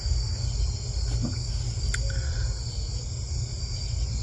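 Steady high-pitched chorus of crickets at night over a constant low rumble, with one faint click about two seconds in.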